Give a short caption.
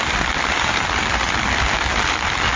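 Steady rain falling on plants and ground, an even hiss.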